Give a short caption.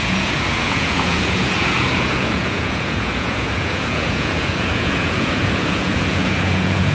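Steady city street traffic noise: cars driving past on the road alongside the pavement.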